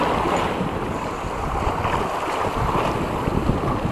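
Wind buffeting the microphone over the wash of sea waves: a steady rushing rumble with no distinct events.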